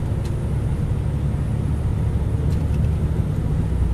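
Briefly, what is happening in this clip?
Car on the move: a steady low engine and road rumble.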